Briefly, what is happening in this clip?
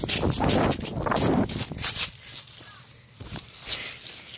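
Handling noise from a phone carried and covered while someone moves: a long run of irregular knocks, rubs and rustles on the microphone.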